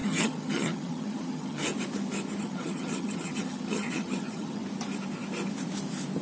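Stainless-steel F nib of a Staedtler Initium Metallum fountain pen scratching faintly across Rhodia paper in short, irregular strokes as a word is written in cursive.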